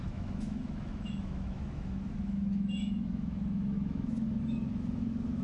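A motor vehicle's engine running steadily with a low hum, getting louder about two seconds in.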